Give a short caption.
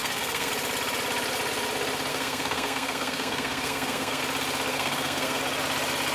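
KMW Mega T 15 power tiller's single-cylinder diesel engine running steadily under load while its cage wheels puddle a flooded paddy field.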